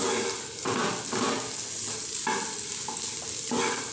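A spatula stirring and scraping mashed potato with onion and coriander around a non-stick frying pan, in separate strokes about once a second, with a harder scrape near the end, over a faint sizzle of the mix frying on low flame.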